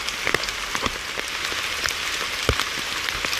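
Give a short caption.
Steady rain, with large drops landing in irregular sharp taps, a few much louder than the rest.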